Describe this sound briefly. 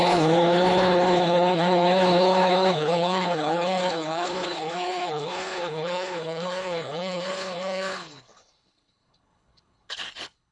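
Maruyama gas stick edger running as its blade cuts along the edge of a concrete walkway.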